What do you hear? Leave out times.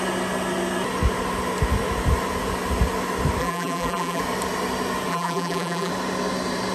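Small pet hair dryer's blower running steadily with an even motor hum and fan noise.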